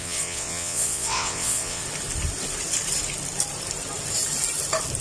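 Uncooked rice being tipped by hand into hot butter and oil in a pot, with a steady sizzle and hiss of the fat and grains. A couple of soft knocks about halfway and near the end.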